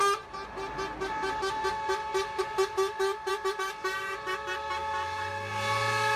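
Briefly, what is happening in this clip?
A convoy of trucks passing and sounding their air horns.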